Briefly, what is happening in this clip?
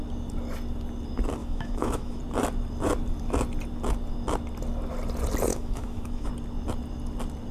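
Close-up eating sounds: crunchy bites and wet chewing, as a series of short clicks.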